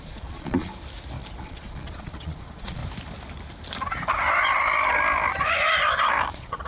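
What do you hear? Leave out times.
Rooster crowing.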